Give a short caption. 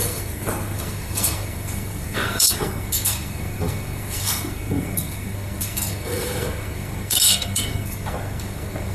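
Small metal instruments clinking against a metal bowl and each other as banana flesh is picked and scraped out. There are a few sharp clinks, some with a short metallic ring, over faint handling sounds and a low steady hum.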